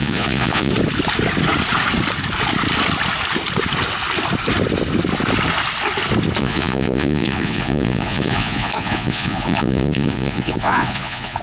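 A pair of bullocks splashing through flooded paddy mud as they drag a leveller, with irregular sloshing and squelching of water and mud.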